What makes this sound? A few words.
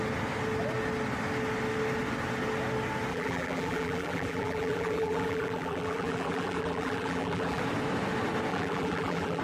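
machine hum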